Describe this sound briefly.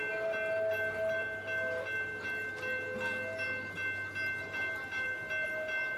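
Small park passenger train's open coaches rolling slowly past on steel wheels, with mid-pitched tones that come and go over a steady low hum.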